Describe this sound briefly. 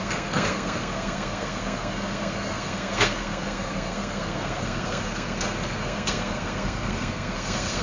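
Steady hiss of a gas stove burner and food cooking on a hot griddle.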